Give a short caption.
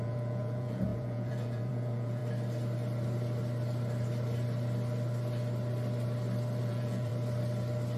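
Stainless electric food grinder's motor running with a steady hum while grinding pears, apples and radish.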